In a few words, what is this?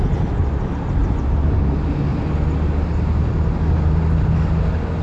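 vehicle engine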